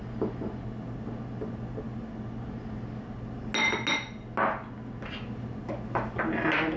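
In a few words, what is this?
spoon and bowl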